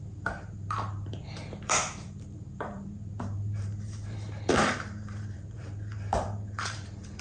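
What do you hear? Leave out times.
Small airsoft piston cups and heads and their plastic blister tray handled on a wooden table: a series of about seven sharp clicks and knocks.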